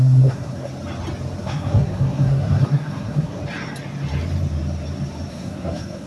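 Motor vehicle engine running close by, a low drone that shifts in pitch several times, loudest in the first half-second. A few light clicks and knocks sound over it.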